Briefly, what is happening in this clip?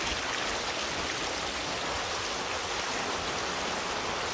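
Mountain creek water rushing steadily, a constant even wash of running water.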